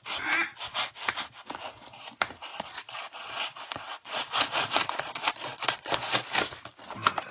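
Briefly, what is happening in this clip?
Folding knife sawing through corrugated cardboard along a shipping box's seam: a quick, irregular run of rasping strokes.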